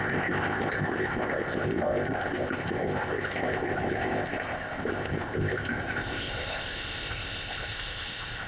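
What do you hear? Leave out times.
Scuba diver's exhaled air bubbling out of the regulator underwater, in long spells of bubbling broken by quieter gaps between breaths.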